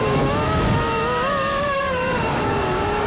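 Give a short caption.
DTS Q220 racing quadcopter's electric motors and propellers whining in flight, their pitch rising and falling together as the throttle changes, with a steady high tone above.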